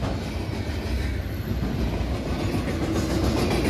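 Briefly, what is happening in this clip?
Freight train of flatcars loaded with military armoured vehicles rolling past a grade crossing, the wheels clacking over rail joints.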